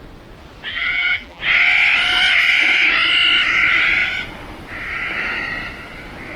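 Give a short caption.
An animal calling.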